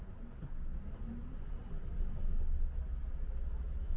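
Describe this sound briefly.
City bus driving, heard from inside.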